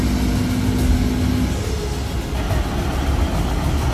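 Wheeled forestry skidder's diesel engine running with a continuous low rumble. A steady hum above it stops a little under two seconds in.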